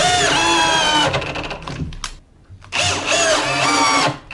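Cordless drill-driver driving screws into plywood in two runs of about a second and a half each. The motor's whine rises as it spins up, then holds steady while the screw goes in.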